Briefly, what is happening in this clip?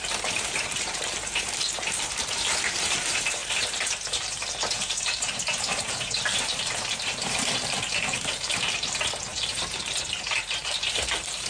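French fries deep-frying in bubbling oil in an electric deep fryer's wire basket: a steady dense sizzle and crackle, with a couple of sharper pops.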